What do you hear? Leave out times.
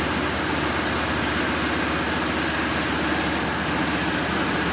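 Magic Wand Nexus touch-free car wash running its high-pressure rinse: water jets spraying the car with a steady hiss over a steady machine hum, growing slightly louder as the spray arm comes closer.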